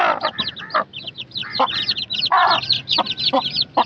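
A brood of small chicks peeping rapidly and without pause, with their mother hen clucking louder and harsher twice: once right at the start and again about two and a half seconds in.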